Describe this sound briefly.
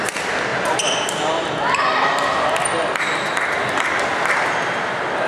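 Badminton play in a large, echoing hall: sharp racket hits on the shuttlecock, footfalls and short shoe squeaks on the wooden court, over steady background chatter from spectators.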